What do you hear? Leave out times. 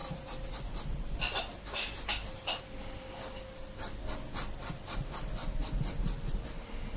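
Pencil scratching on drawing paper in rapid, short repeated strokes, faint.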